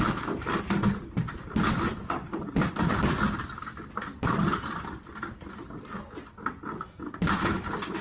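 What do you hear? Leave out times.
Boxing-gloved punches landing on an Everlast heavy bag in runs of quick blows with short pauses, the bag's metal hanging hardware jingling with each hit.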